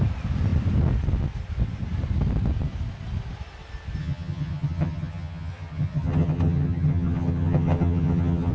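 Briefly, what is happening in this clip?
Wind buffeting the microphone, a low rumble that swells and dips, over water splashing and churning in an orca show pool.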